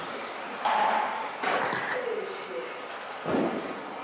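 Radio-controlled buggies running on an indoor track, with sudden thuds and knocks from cars hitting the track, loudest about a second in, then a sharp knock shortly after and another thud near the end.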